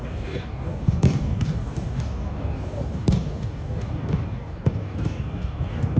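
A football being struck on an artificial-turf pitch: two sharp thuds, about a second and a half and three seconds in, with fainter knocks between, over a steady low rumble.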